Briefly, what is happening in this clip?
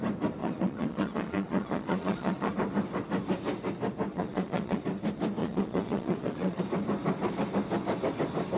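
Ivatt Class 2 2-6-0 steam locomotive working a passenger train, its exhaust beating in a steady quick rhythm.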